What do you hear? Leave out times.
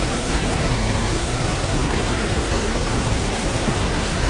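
Steady, unchanging hiss of pink noise: the masking noise bed of a subliminal affirmation recording.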